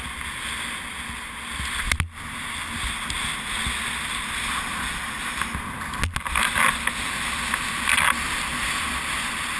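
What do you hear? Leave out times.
Skis sliding and scraping over groomed snow: a steady hiss that gets louder as the skier picks up speed, broken by a few sharp knocks.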